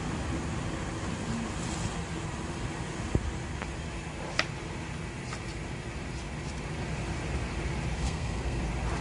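Knife tapping and cutting on a wooden chopping block: a few faint ticks and two sharp knocks about 3.1 and 4.5 seconds in, over a steady background hum.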